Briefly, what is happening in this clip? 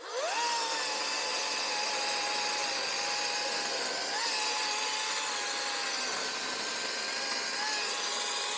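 Harbor Freight Atlas 80V brushless 18-inch battery chainsaw cutting wood in four runs: each opens with a quick rising whine as the trigger is pulled, holds a steady high whine while the chain cuts, and falls away on release, with quiet pauses between.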